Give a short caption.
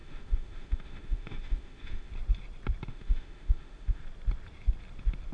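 Mountain bike rolling down a rough dirt singletrack.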